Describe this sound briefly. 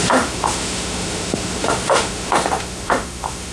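Table tennis ball clicking sharply off bats and the table in short rally exchanges.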